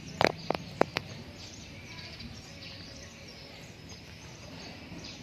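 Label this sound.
bird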